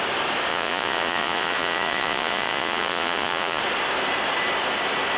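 Steady rushing air noise on an Airbus A320 flight deck in the climb after takeoff, with a faint high tone in the middle.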